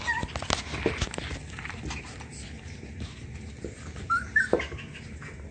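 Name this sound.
puppy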